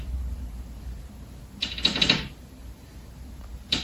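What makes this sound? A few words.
parrot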